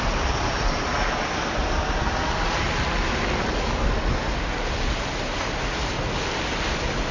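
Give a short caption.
Outboard motors of fast center-console boats running at speed, over the rush of water from their wakes and waves, with wind buffeting the microphone.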